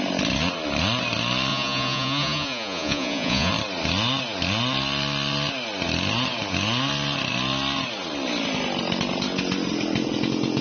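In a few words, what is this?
chainsaw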